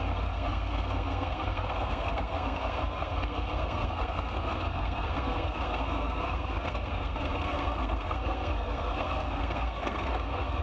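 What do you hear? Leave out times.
305 sprint car's V8 engine running hard under racing load, heard from the cockpit, loud and steady throughout as the car laps a dirt oval.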